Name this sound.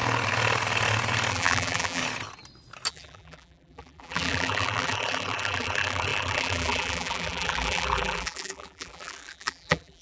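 chainsaw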